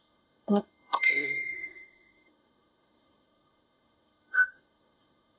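African grey parrot mimicking household sounds: a short call about half a second in, then a sharp pop followed by a clear ringing ding that fades over about a second. A short chirp comes near the end.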